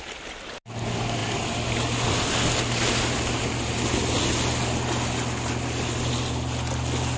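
Speedboat engine running at a steady pitch as the boat crosses the lake, with wind on the microphone and small waves washing on the shore. The sound drops out briefly about half a second in.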